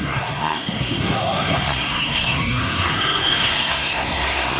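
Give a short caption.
Radio-controlled aerobatic helicopter's nitro (glow) engine and rotor running hard, the pitch swinging up and down continuously as the model manoeuvres and passes by.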